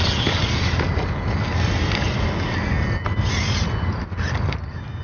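Small electric motors and gear trains of 1/24-scale RC rock crawlers running, a thin steady whine with a few light clicks.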